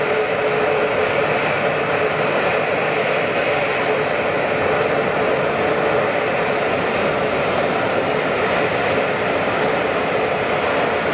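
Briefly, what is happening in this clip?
Jet airliner engines running loud and steady, a continuous roar with a droning tone and a faint high whine over it.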